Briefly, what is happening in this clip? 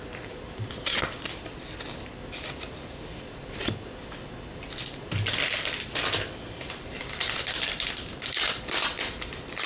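Baseball cards being handled and set down: scattered short slides and taps.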